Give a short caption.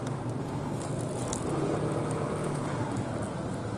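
Crackling snaps as the crisp fin of a deep-fried whole parrotfish is broken off by hand, the crunch of its fried-crisp skin and bones. It is heard over a steady low hum.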